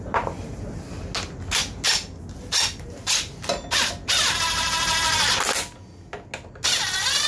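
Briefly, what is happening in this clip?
Cordless electric ratchet driving a bolt on a scooter's front brake caliper.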